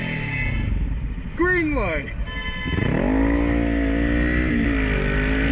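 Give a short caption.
Sportbike engine revving up and down.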